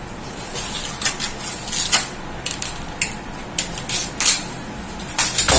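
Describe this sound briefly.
Scattered small clicks and rattles of hard plastic and metal parts being handled on a workbench.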